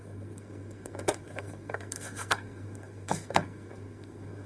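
Sharp plastic clicks and knocks from a Stampin' Up! ink pad's hinged plastic case as it is handled, opened and set down. One click comes about a second in, a quick cluster follows around two seconds, and two more come near three and a half seconds.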